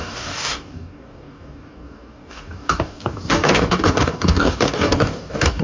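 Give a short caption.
Kitchen prep handling noise.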